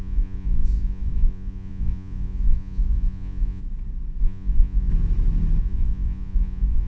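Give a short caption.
Steady low rumble of a car heard from inside its cabin, with a few brief clicks and knocks now and then.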